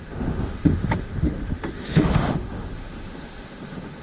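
Wind buffeting the microphone with a steady low rumble, while a caught rockfish is unhooked and drops onto the skiff's floorboards: several sharp knocks about a second in, then a short clatter a little after two seconds.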